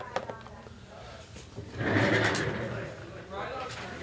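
Mostly quiet room sound with faint low speech, a couple of small clicks under a second in, and a short hiss-like rustle lasting about a second, starting two seconds in.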